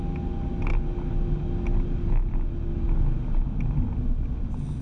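Ford Focus ST driven at speed, heard from inside the cabin: its engine running under load over a heavy rumble of road and tyre noise. A steady engine tone holds, then drops away about two to three seconds in.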